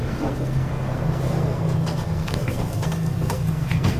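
Steady low hum inside an Otis gearless traction elevator cab as it reaches the ground floor, with a few faint clicks.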